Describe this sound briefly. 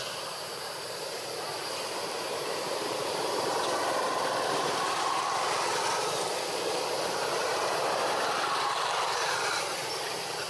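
Outdoor background hiss with a faint steady high whine, as vehicles pass by.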